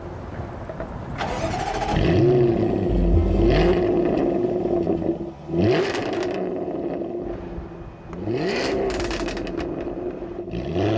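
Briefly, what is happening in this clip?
Jaguar F-Type S engine and exhaust revved again and again, the pitch sweeping up and falling back with each blip of the throttle. Sharp cracks come at several points between the revs.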